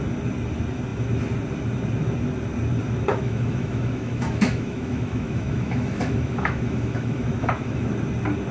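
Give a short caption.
Kitchen clatter over a steady low hum while a wok of tomato sauce cooks on a gas stove: scattered short clinks and knocks of a utensil or pan.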